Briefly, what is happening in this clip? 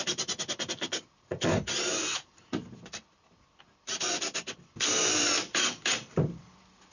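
Cordless drill working on the wooden frame in two spells.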